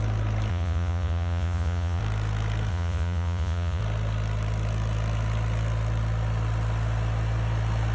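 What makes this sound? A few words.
tractor engine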